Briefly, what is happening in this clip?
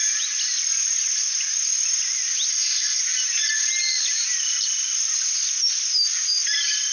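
Natural outdoor ambience.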